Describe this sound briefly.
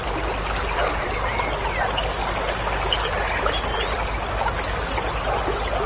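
Steady rushing of a river's flowing water, an even wash of sound that does not change.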